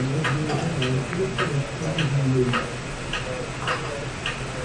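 Bottled ale being poured into a pint glass, a low uneven glugging, under a steady clock tick that comes a little under twice a second.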